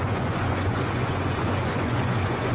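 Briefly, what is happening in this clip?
Steady rush of running water, like a flowing stream, holding an even level throughout: the masking sound track of a subliminal recording.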